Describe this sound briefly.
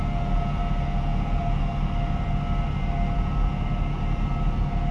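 JCB 437 HT wheel loader's engine and drivetrain running steadily under load while pushing grass silage, heard from inside the cab, with a whine that slowly rises in pitch.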